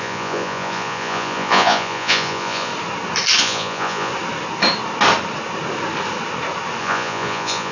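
Bar tools clinking and knocking against a copper mug and the bar counter as a cocktail is built: about five short sharp clinks with a brief ring, the loudest near the end of the run.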